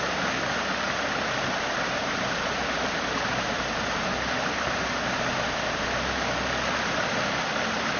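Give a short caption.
Land Rover Discovery engine running steadily as the vehicle crawls through a creek, with a constant rush of water around the wheels.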